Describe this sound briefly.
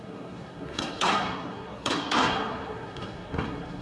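Squash rally: the ball cracking off racquets.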